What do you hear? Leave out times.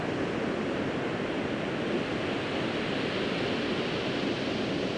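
Sea surf washing onto the beach in a steady wash of noise.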